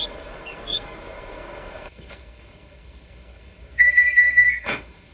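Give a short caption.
Small birds chirping over a steady outdoor hiss.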